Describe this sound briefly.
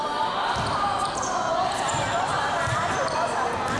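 Basketball bouncing on a hardwood gym floor, a few separate bounces, with players' voices calling out and echoing in the large hall.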